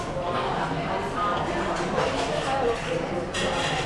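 Indistinct voices of people talking in the background of a restaurant dining room, with no close voice.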